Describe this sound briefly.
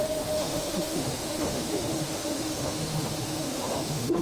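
Live-steam Gauge 3 model steam locomotive hissing steadily.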